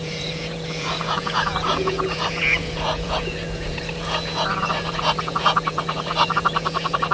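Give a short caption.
Egyptian geese calling.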